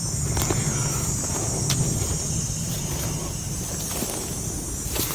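A few faint footsteps on a dirt forest trail, over a steady high-pitched insect chorus.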